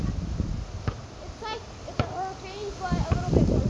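Distant voices talking and calling out between about one and three and a half seconds in, over a low rumble of wind on the microphone, with a couple of sharp knocks.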